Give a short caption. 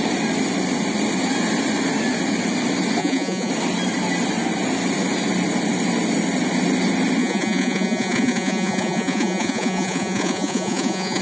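Heavy diesel machinery running steadily, a constant engine drone with no revs or knocks.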